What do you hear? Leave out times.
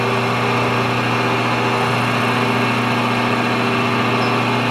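Grizzly vertical milling machine running steadily, its spindle turning a high-speed-steel end mill that is being fed into the side of an aluminium dirt-bike piston to start a slot. It is an even motor and spindle whine with no change in pitch.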